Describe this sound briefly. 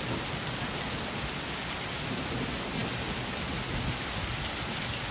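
Heavy rain mixed with falling hailstones pelting paving, a road and a garden: a dense, steady hiss of rain on hard surfaces.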